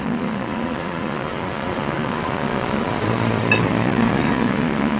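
Steady noise of road traffic going by, with one light clink of a metal spoon against a bowl about two-thirds of the way through.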